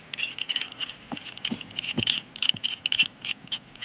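Rapid, irregular metallic clicking and scraping as the knurled adjusting nut of a pipe wrench is rolled by hand to reset the jaw opening.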